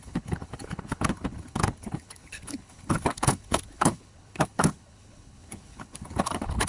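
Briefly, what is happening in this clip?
Irregular knocks, clacks and clinks of clay roof tiles and old metal flashing being pulled up, moved and stepped on, with occasional scraping between the knocks.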